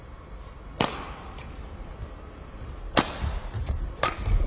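Badminton rackets striking a shuttlecock in a rally: three sharp cracks, about a second in, past three seconds and a second later, over a low arena murmur.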